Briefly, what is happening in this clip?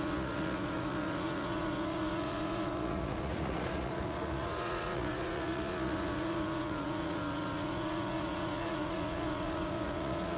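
Onboard sound of a winged dirt sprint car's engine at racing speed, a loud, steady high note that rises and falls slightly through the corners.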